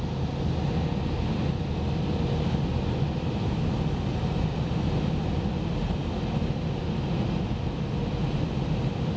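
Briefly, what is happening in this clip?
Steady cabin noise of an Airbus A319 on its landing approach, heard from a window seat over the wing: engine hum and rushing airflow.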